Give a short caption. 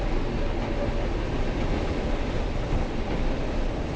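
John Deere 9400 combine harvesting corn, heard from inside the cab: a steady, loud rumble of the diesel engine and threshing machinery under load. The rumble is heavy, which the operator reads as a sign of a good corn crop going through the machine.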